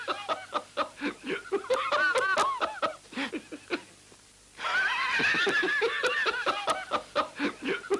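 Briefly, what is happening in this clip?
Laughter in three long, loud bouts, each starting high and breaking into rapid ha-ha pulses, the bouts much alike.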